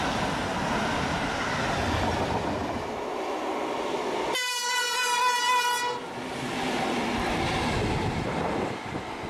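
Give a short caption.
Trains running past on the track with a steady rumble of wheels on rail.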